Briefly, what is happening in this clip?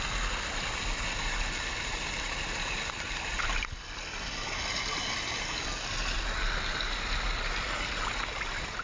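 Pool water lapping and gurgling against a camera held at the water's surface, with a steady low rumble.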